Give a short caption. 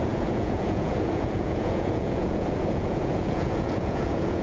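Short-track stock car's engine running hard at racing speed, heard from on board the car.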